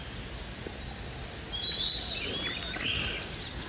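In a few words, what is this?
hands in mud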